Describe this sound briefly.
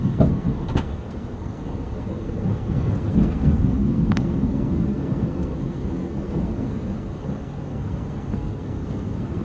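Inside the car of a TGV trainset on a TER-GV service pulling out of a station: a constant low rumble from the wheels and running gear, with scattered clicks and knocks from the track.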